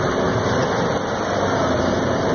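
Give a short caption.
Oshkosh M1070 tractor's diesel engine running under way, its revs rising and falling.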